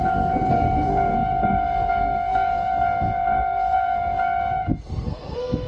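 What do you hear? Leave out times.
A level-crossing warning alarm sounds steadily while a Tobu 200-series limited express runs past close by, its wheels clattering over the rail joints.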